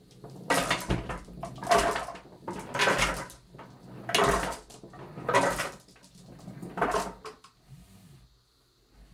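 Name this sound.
marbles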